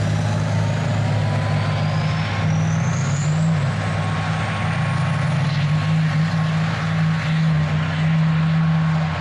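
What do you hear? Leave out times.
Diesel engine of a BMP-type tracked armoured vehicle running under load as it drives across mud.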